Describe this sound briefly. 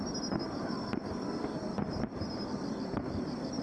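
Distant fireworks going off in a rapid string of pops, bangs and crackles over a continuous rumble.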